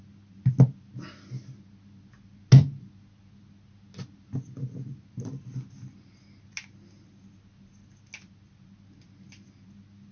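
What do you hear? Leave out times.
Pyraminx puzzle being turned fast by hand: scattered light plastic clicks of its pieces.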